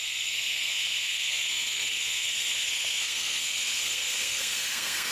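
Steady, high-pitched chorus of insects chirring outdoors at dusk, an even hiss that does not break.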